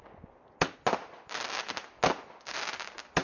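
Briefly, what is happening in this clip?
Fireworks and firecrackers going off across the city.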